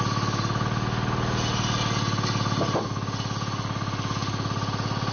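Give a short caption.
Table saw running steadily while long wooden boards are ripped lengthwise through the blade.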